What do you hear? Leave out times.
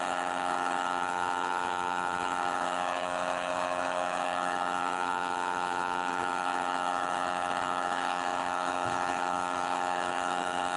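Steady electrical buzz from a PWM circuit, a low tone at the pulse rate with many overtones.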